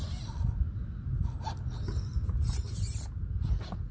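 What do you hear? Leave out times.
Axial SCX24 micro crawler's small electric motor and gears whirring on and off as it climbs rocks, tires scrabbling on the stone.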